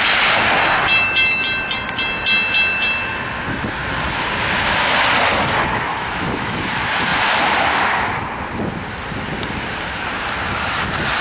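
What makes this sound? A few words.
train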